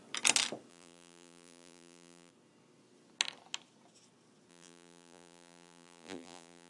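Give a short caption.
Scattered small clicks and knocks from hands handling a superconductor puck against a magnet track.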